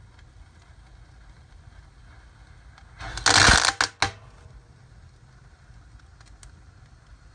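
A small firework going off inside a fireplace wood fire: a loud burst of about half a second, followed quickly by two sharp cracks, over the faint crackle of the fire.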